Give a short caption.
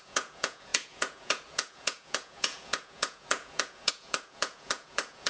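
Paddleball being played.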